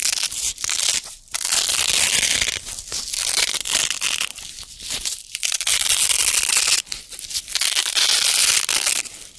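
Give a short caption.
Red hook-and-loop (Velcro) pads pressed together and torn apart over and over close to the microphone.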